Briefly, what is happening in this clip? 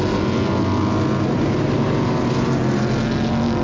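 A pack of vintage modified race cars lapping an oval track at racing speed, engines running loud and continuously.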